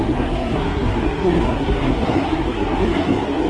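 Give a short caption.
New York City Subway N train running at speed: a steady low running noise of wheels on rail with irregular sharp clicks over the rail joints.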